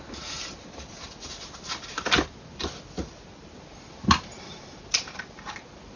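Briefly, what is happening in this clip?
Sheets of card and patterned paper sliding and rustling on a craft mat. A few short, sharp clicks and taps follow, spread through.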